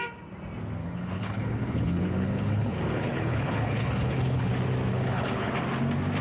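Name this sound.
vehicle horn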